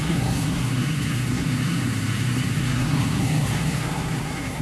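Steady low machine hum, like a motor running, that cuts off abruptly near the end.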